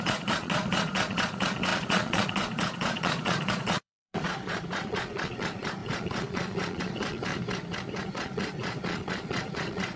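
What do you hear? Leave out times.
Metre Maid miniature steam locomotive running light with its wheels jacked clear of the rails, its motion and exhaust making a rapid, very even beat. Steam has been raised by a trial butane gas burner.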